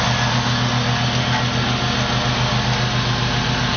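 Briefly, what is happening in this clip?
Exmark stand-on mower's engine running steadily with its blades turning as it mulches dry leaves on pavement.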